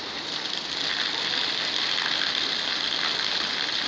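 Heavy rain falling steadily onto a wet concrete floor, a constant even hiss of water.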